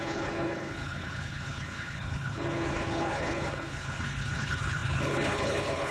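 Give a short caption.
Multi-chime air horn of a Union Pacific GE AC45CCTE diesel locomotive sounding for a grade crossing as the freight train approaches, with the engines' low rumble underneath. The horn comes as a long blast.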